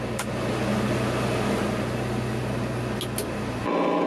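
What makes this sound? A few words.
truck engine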